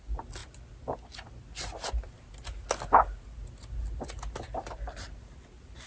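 Pages of a large art book being turned by hand: several faint paper rustles and swishes, a little stronger about halfway through.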